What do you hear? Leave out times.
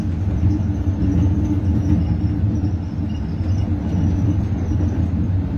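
Passenger train coach running along the track, heard from inside the carriage: a steady low rumble of the wheels and running gear.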